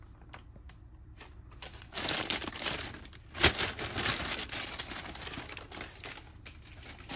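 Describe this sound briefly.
Tissue-paper wrapping crinkling and rustling in uneven bursts as a sneaker is unwrapped and lifted out of its box.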